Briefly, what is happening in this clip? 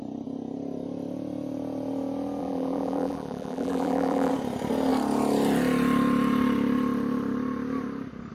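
1962 Honda C105T Trail 55's small single-cylinder four-stroke engine, running on a freshly rebuilt carburettor. The bike approaches and passes.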